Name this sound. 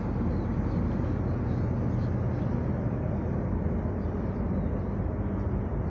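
ship engine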